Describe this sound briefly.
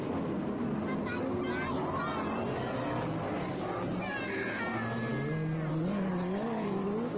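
Several modified race car engines (over 1800 cc class) revving hard and dropping back in overlapping waves as the cars accelerate and brake around a dirt track.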